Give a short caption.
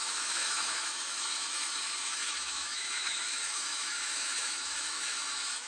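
Angle grinder with a thin 1 mm cut-off disc cutting into a rusty steel block: a loud, steady grinding whine whose pitch sags and recovers as the disc is pressed into the cut.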